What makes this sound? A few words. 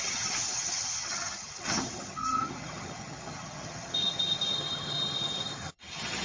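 truck engine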